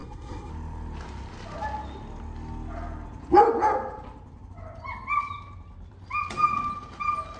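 A dog barking: one loud bark about three and a half seconds in, followed by several short, high yelps.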